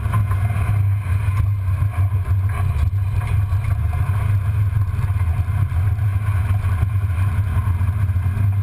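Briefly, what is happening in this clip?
1994 Ford Bronco's engine and drivetrain droning steadily at low speed, heard from under the chassis as the truck crawls over dirt and gravel.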